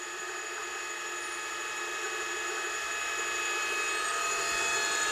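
JET J-720R radial arm drill press running its geared head at high spindle speed: a steady whine of several fixed pitches that grows slightly louder.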